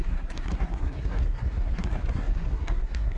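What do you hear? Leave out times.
Heavy wind noise on the microphone of a mountain biker's camera while riding, with mountain bike tyres on loose, dusty gravel and scattered short clicks and rattles from the stones and the bike.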